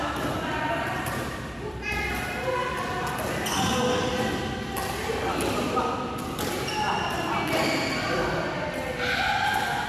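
Badminton rally in a reverberant hall: rackets striking the shuttlecock with a sharp crack every second or two. People's voices are heard throughout, about as loud as the hits.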